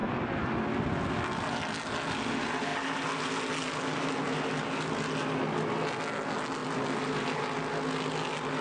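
NASCAR Whelen Modified Tour race cars' V8 engines running at racing speed, a loud, steady drone of several engines together.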